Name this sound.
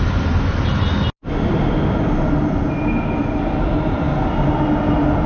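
metro train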